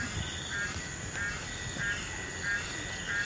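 A chorus of calling animals: a short, rhythmic call repeating about every three-quarters of a second over a steady high drone.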